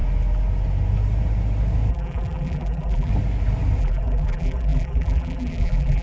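Jeep engine running steadily as the vehicle drives slowly over a rough dirt track, heard from inside the cabin as a loud, even low rumble.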